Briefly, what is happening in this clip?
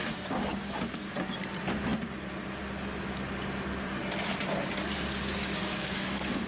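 Backhoe engine running steadily under load while its bucket rips through roots and dirt, with repeated cracking and snapping of roots and knocks of the bucket.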